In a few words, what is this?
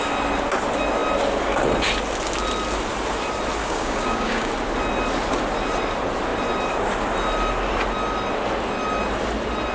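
wash brush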